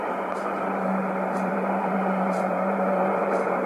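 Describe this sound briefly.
Shortwave receiver tuned to a station with no programme on the air.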